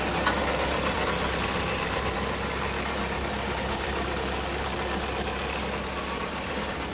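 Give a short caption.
A 2002 Bobcat S185 skid steer's 61-hp diesel engine running steadily.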